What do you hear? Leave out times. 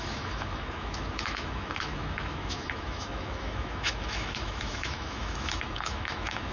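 Photocards in plastic sleeves being handled and pushed into the clear pockets of a ring binder page.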